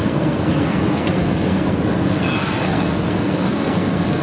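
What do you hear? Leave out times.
Steady roar of a gas-fired glory hole, the glassblower's reheating furnace, its burner running flat out.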